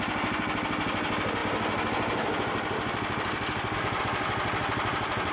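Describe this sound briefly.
Portable bandsaw sawmill running, its engine steady under the hiss of the band blade sawing through a log.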